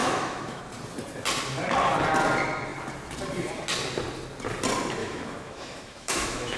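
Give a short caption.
Badminton rally: sharp cracks of rackets striking a shuttlecock at irregular intervals, with thuds of footwork on the court and players' voices between shots.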